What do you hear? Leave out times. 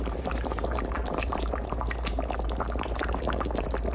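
Fish curry simmering in a pan.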